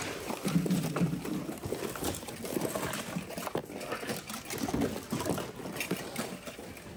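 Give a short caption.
Hands rummaging through a bin of mixed secondhand goods: irregular knocks, clatters and rustling as items are moved, over indistinct voices.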